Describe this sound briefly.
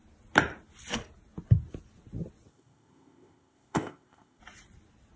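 A cat batting at a pen on open notebooks on a tabletop: scattered sharp taps and knocks.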